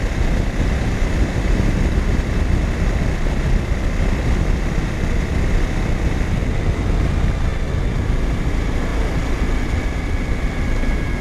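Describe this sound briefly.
Suzuki V-Strom 1000 V-twin motorcycle under way, heard from the rider's helmet camera: steady wind and road noise with the engine's pitch slowly drifting and falling as the rider rolls on and off the throttle.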